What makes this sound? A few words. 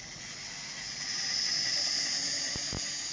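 model train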